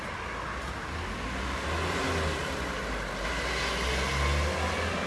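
Low rumble of passing road traffic, swelling to its loudest about four and a half seconds in and easing off near the end.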